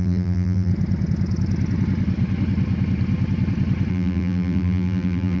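Quad bike (ATV) engine running steadily at idle, an even, rapid pulsing with no revving.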